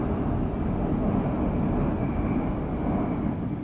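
Steady jet noise from a formation of BAE Hawk display jets flying overhead, with a faint high whine over the low rumble.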